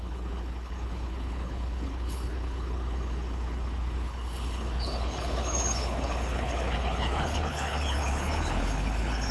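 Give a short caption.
Heavy diesel earthmoving machinery working.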